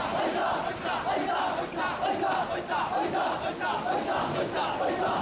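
A large group of men shouting together in rhythm, the 'oissa' call of Hakata Gion Yamakasa bearers running a kakiyama float.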